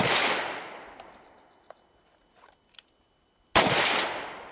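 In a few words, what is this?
revolver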